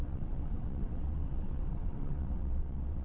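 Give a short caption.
A car driving steadily along a road: a constant low rumble of road and wind noise.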